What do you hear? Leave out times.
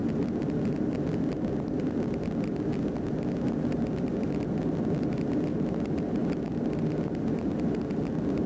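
Airliner's jet engines at takeoff power, heard from inside the cabin as a loud, steady, low-pitched noise through liftoff and the initial climb.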